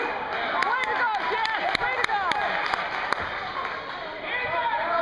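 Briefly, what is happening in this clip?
Spectators in a gymnasium shouting and cheering, many voices overlapping.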